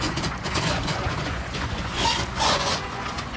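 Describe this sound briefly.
A vehicle driving on a road, with wind buffeting the microphone.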